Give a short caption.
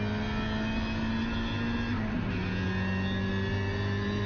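Turbocharged four-cylinder car engine under hard acceleration on a race track.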